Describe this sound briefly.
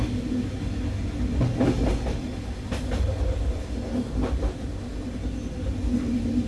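Stadler GTW 2/6 diesel multiple unit running along the line, heard from the cab.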